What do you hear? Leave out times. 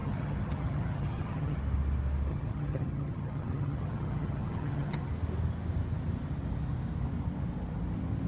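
City street traffic.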